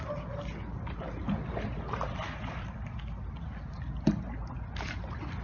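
Swimming pool water sloshing and lapping over the pool's edge as an earthquake shakes it, with a single sharp tap about three and a half seconds in.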